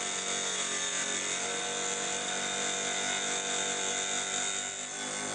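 Low-wattage (80–100 W) mini table saw running steadily, its blade cutting through a strip of 2 mm acrylic: a steady motor whine with a high cutting hiss.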